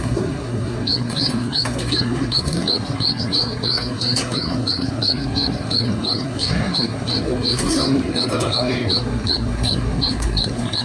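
Nestling birds begging to be fed: a rapid series of short, high chirps, about four a second, starting about half a second in.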